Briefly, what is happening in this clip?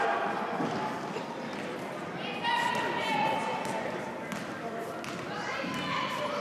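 A basketball bouncing on a gym floor in a game, short sharp knocks that echo in the large hall, with players and spectators shouting over them.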